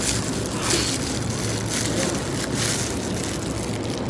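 Soft crinkling of a thin plastic food glove and squishing of flaked grilled milkfish as a hand pulls the fish apart, over a steady low background hum.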